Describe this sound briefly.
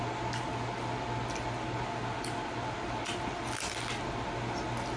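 Crisp hard taco shell crunching as it is chewed.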